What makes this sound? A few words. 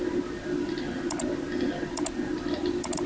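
computer mouse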